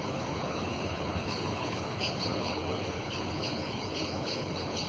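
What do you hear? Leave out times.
Small birds chirping in short, high, irregular calls, sometimes several in quick succession, over a steady background noise.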